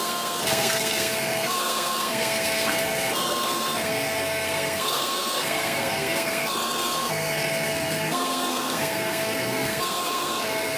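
A small electric water pump on a toy tractor running steadily while water streams from its outlet tube. A two-note tone alternates through it at an even pace, about every two-thirds of a second.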